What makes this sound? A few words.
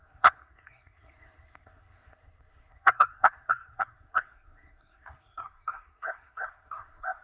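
turkey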